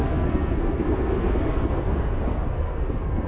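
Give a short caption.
Steady road noise of a car driving: a low rumble of tyres on the road with wind on the microphone.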